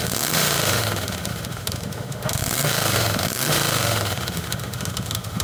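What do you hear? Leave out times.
2005 Big Dog chopper's carbureted 117 cubic inch S&S V-twin running through its 2-into-1 SuperTrapp exhaust, revving up and back down several times.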